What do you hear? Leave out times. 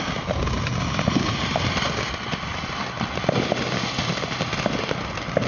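Footsteps and a couple of short hissing bursts.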